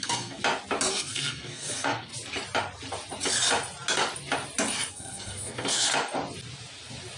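A steel spoon scraping and clinking against a frying pan as vegetable filling is stirred, a quick irregular run of knocks and scrapes that thins out and softens for the last second or two.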